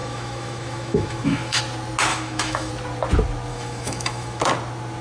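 Hand tools being handled on a rubber-matted workbench, including a T-handle Allen wrench picked up: a few scattered light clicks and knocks and one low thump about three seconds in, over a faint steady hum.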